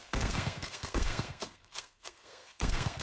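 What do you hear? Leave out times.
Rifle fire in rapid bursts of shots, separated by short pauses.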